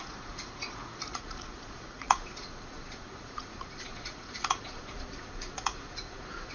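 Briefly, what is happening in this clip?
A handful of faint, sharp, scattered clicks of a computer mouse over near silence.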